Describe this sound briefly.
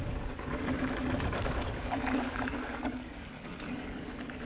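Mountain bike rolling fast down a dirt trail: knobby tyres crunching over dirt and stones, the bike rattling over bumps, and wind on the camera.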